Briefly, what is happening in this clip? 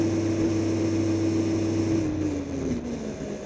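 Remote-control truck's drive motor and gears whining as it drives, heard from on board.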